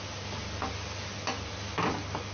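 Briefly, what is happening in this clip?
Wooden spatula stirring frying onion-tomato masala in a non-stick kadai, knocking and scraping against the pan about a dozen times over a steady sizzle.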